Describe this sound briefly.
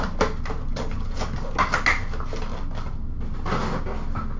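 Foil wrappers of hockey card packs being torn open and crinkled while the cards are handled.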